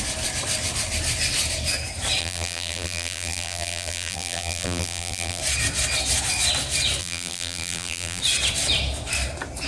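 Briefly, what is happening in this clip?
Flour being sifted through a metal sieve onto a banana leaf, a soft rubbing and shaking, with birds chirping in the background.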